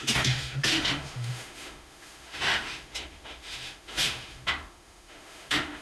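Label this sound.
tape measure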